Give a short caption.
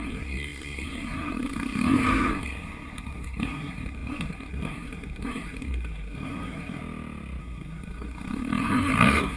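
Dirt bike engine revving up and falling back in a series of short bursts, with lower-revving stretches in between.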